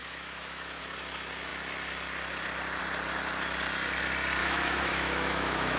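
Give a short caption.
A homemade track sled's 212cc ProPoint single-cylinder engine running as it drives off.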